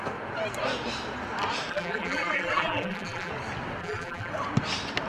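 Indistinct shouting and calling from footballers and onlookers across the ground, with a couple of short knocks, the clearest about four and a half seconds in.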